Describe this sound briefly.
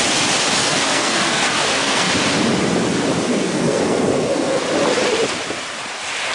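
Small sea waves breaking and washing up the sand in two swells of surf.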